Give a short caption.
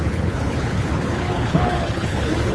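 Crowd chatter, many voices talking at once with no single speaker standing out, over a steady low rumble.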